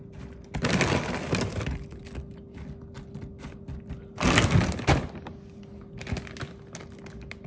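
Plastic bag of pulled chicken rustling in two brief bursts, about a second in and again about four and a half seconds in, with scattered light clicks and taps as the chicken pieces are set by hand onto frozen vegetables in a pie crust.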